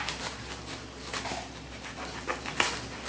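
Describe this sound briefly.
A wilted banana leaf being torn by hand along its veins: soft, irregular ripping and rustling of the leaf.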